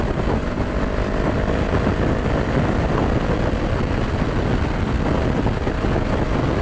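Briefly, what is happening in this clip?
Honda CBR500R's parallel-twin engine running at steady highway cruising speed, its note drifting slightly up and down, under heavy wind noise on the microphone.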